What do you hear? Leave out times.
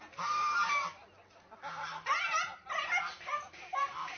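A domestic goose honking over and over while a dog barks and yelps at it as they fight. The calls come in quick short bursts.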